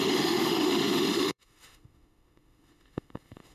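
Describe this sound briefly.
Gas torch flame burning with a loud, steady rushing hiss as it heats a steel bearing housing.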